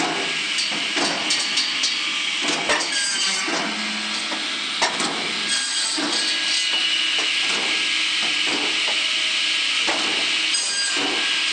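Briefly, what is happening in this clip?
GROWI firewood saw, a circular saw with a conveyor, running and cutting logs into firewood, with frequent knocks of wood pieces clattering through the machine.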